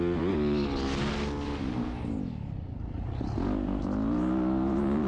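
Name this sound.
motocross bike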